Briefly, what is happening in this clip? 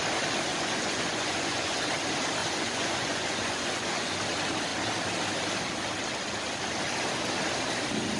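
Heavy downpour, a steady dense hiss of rain, with motorbikes passing on the waterlogged road and tyres swishing through standing water.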